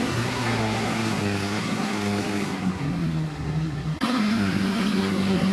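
A UAZ-469 off-road vehicle's engine revving hard as it climbs a loose dirt slope. The pitch sags about two seconds in, then after an abrupt change about four seconds in it holds steady at high revs.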